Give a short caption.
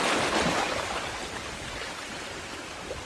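Sea waves washing onto the shore.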